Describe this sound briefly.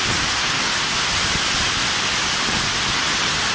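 Fiber laser tube cutting machine at work on a round metal tube: a steady, even hiss that does not change in level.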